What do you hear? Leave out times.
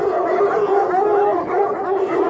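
A large pack of hunting hounds howling and baying together in one continuous, many-voiced chorus, excited while held back from their laid-out meal at feeding time.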